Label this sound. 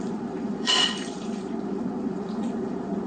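utensil on dish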